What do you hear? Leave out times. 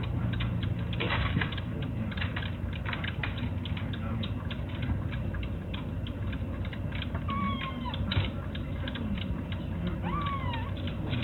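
Kitten suckling milk from a small nursing bottle.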